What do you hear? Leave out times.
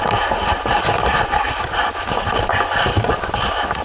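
Wind buffeting a camera microphone in an open field, with scratching and a few sharp knocks from the camera and harness being handled.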